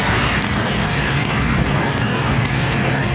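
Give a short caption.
Steady rushing road and engine noise of a car driving along a city road, heard from inside the moving car.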